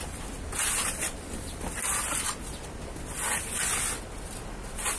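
A hand tool scraping wet plaster across a wall: four short strokes about a second and a half apart.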